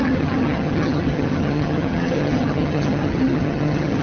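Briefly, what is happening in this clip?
Steady hum of a red double-decker passenger train standing at the station, running while stationary, with a constant low drone and no change in pitch.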